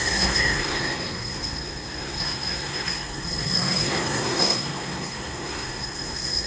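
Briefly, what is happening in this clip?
A tricopter's three brushless outrunner motors (2216-11, 900 kV) spinning 8x4.5 carbon-fibre props in flight, the whir rising and falling in pitch as the throttle changes.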